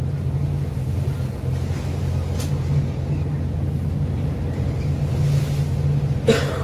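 Car ferry's diesel engines running with a steady low drone. Near the end come two sudden loud thumps about a second and a half apart, which sound like waves slapping the hull in rough seas.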